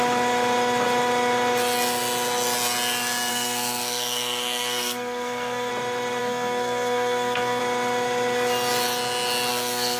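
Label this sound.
jointer planer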